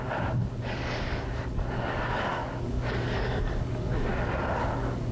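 A woman breathing hard with exertion: short, faint, forceful breaths, roughly one a second, over a steady low room hum.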